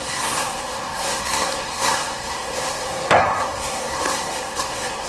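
Plastic cling film rustling and crinkling as it is peeled off a bowl of risen pizza dough, with one sharp knock about three seconds in and a few lighter ones after.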